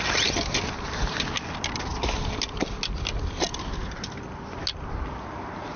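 Tent support poles clicking and clattering as they are pulled from their bag and extended, with a rustle of the bag's fabric. There are about a dozen sharp, separate clicks.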